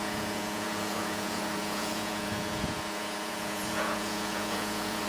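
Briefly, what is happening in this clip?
A workshop machine running steadily with a strong hiss.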